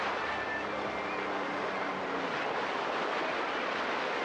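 Jet ski running at cruising speed as it approaches, its engine a steady drone under the hiss of spray and churned water.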